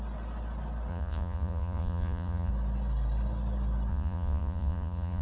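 Car engine idling with a steady low hum, which the owner puts down to the exhaust pipe.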